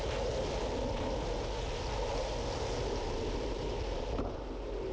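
Wind rushing and buffeting over the microphone of a bike-mounted camera on a fast road-bike descent: a loud, steady, deep rumble. The upper hiss dulls a little about four seconds in.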